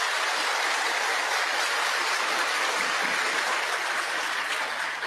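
Steady applause from many members of parliament in the chamber, tailing off near the end.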